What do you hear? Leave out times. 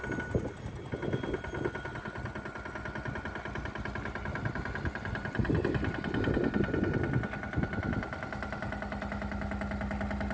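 Engine of a three-wheel sanedo mini tractor running steadily with a fast, even beat.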